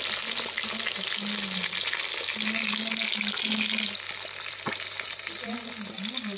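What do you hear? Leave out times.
A whole fish shallow-frying in hot oil in an aluminium kadai.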